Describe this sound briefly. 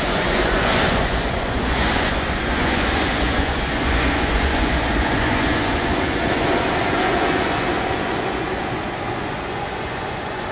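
Airbus A300-600F freighter's twin turbofan engines on landing: a steady jet sound with whining tones that slide slowly down in pitch as it approaches and passes.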